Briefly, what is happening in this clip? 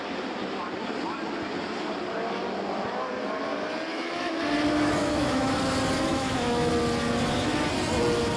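A pack of 1970s Formula 2 racing cars at full throttle, many engines revving together, their pitches rising and dropping as the cars accelerate and brake.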